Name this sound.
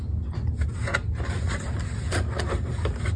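cat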